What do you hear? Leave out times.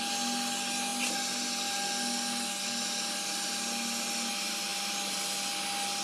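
An electric power tool working wood, running steadily with a motor hum under a steady hiss.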